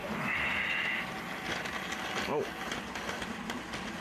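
Hornby model train running on the layout track: a short high whine about half a second in, then scattered light clicks and rattles from the wheels on the rails.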